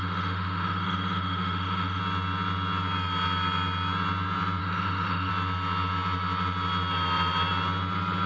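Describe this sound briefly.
DJI Phantom quadcopter's motors and propellers humming steadily, heard from the camera mounted on the drone as it comes down low over the sand to land. The pitch wavers slightly.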